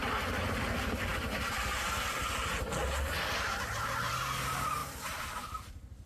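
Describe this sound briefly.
Small hatchback car's engine pulling hard up a slippery slope of mud and loose gravel, with a loud rush of tyre noise on the loose surface.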